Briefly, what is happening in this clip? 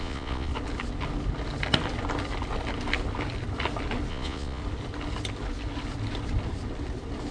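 Steady rush of wind on the microphone and rolling noise of a bicycle being ridden, with scattered small clicks and rattles.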